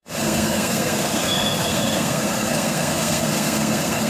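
Steady background hum and hiss, starting just after a brief silence at the start.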